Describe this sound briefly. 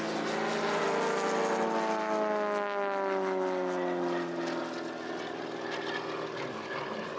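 Propeller-driven Extra aerobatic planes, a full-size Extra 300S and a 40% scale radio-controlled Extra 330 flying as a pair, making two fly-bys. Each time the engine and propeller note swells.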